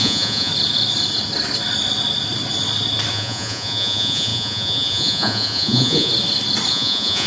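Insects trilling: a steady high-pitched trill in stretches of a second or two with short breaks, with a second, faster-pulsing trill just above it.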